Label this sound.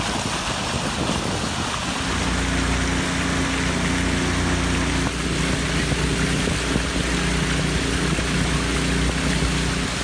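engine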